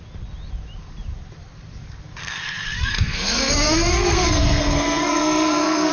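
DJI Mini 2 drone's motors and propellers spinning up about two seconds in, the whine rising in pitch with a low rumble as it lifts off from the hand, then settling into a steady hovering buzz.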